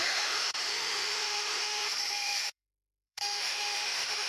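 Handheld rotary tool with a small cutting disc running at speed, cutting into PVC pipe with a steady high whine. It starts abruptly, cuts out suddenly a little over halfway through, and starts again about half a second later.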